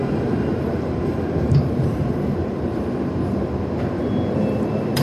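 Subway train running noise heard from inside the car as it pulls into a station: a steady low rumble of wheels and car. Near the end comes a sudden burst of noise, followed by a short beep.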